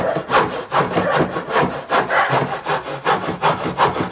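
Handsaw cutting through a wooden plank, in steady back-and-forth strokes of about two to three a second.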